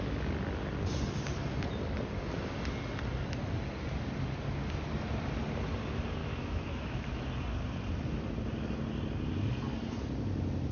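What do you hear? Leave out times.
Busy road traffic: vehicle engines running and passing.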